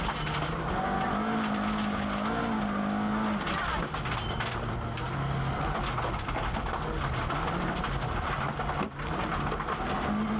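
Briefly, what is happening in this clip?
Ford Escort Mk II rally car's engine, heard from inside the cabin, revving hard and dropping back through gear changes as it is driven at stage speed on a gravel road.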